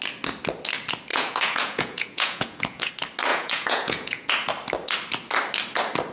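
Several people clapping hands together in a quick, repeating rhythm that starts about a third of half a second in: a hand-clap groove opening an a cappella arrangement, before the voices come in.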